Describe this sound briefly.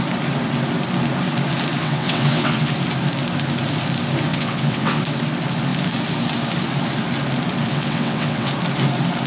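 Thick Kobe beef sirloin steak sizzling on a hot teppanyaki steel griddle, a steady hiss full of small crackling pops.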